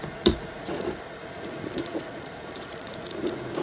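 A single knock about half a second in, then a run of light clicks and rustles as fingers handle and press small pieces of fabric and backing paper onto a paper pattern.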